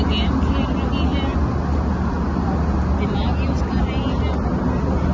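Passenger aircraft cabin noise in flight: a steady, low-pitched rush of engine and airflow.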